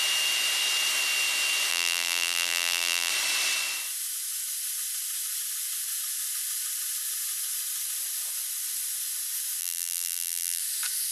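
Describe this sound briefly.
Milwaukee portable band saw cutting through 1.5-inch, 1/8-inch-wall mild steel round tube, a steady hissing cut.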